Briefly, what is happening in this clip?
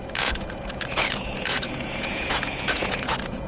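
Plastic quick-grip clamps and the trunk's wooden frame clicking and knocking irregularly as the clamps are adjusted and taken off.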